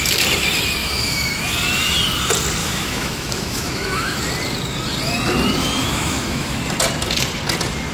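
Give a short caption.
Electric 1/10-scale Tamiya TT-02 RC touring cars racing: the whine of their electric motors rising and falling in pitch as the cars speed up, slow and pass. Several sharp knocks stand out over it.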